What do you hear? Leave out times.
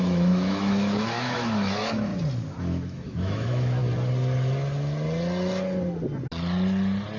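Off-road 4x4 SUV engines revving hard under load as they climb steep dirt slopes, the pitch rising and falling again and again as the throttle is worked.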